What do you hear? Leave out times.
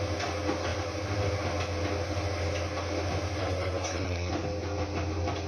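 Front-loading washing machine running mid-wash: a steady motor whine over a low hum, with scattered light clicks and knocks as the drum turns.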